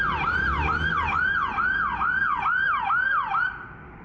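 Police SUV siren in a fast yelp, sweeping up and down about two and a half times a second. It stops about three and a half seconds in, leaving a fainter rushing road noise.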